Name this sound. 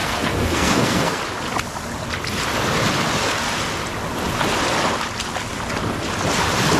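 ocean waves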